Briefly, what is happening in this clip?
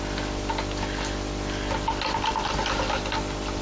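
Small whisk stirring a melted conditioner mixture in a plastic measuring jug.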